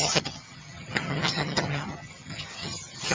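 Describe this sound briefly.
Close-up handling sounds of a fabric-and-mesh packing cube being folded and filled with clothes: steady rustling and scraping with many small sharp clicks.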